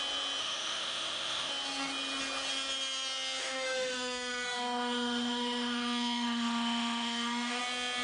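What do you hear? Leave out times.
Oscillating multi-tool with a small saw blade cutting into a wooden door: a loud, steady, pitched buzz whose pitch sags and wavers again and again as the blade bites into the wood and is eased off.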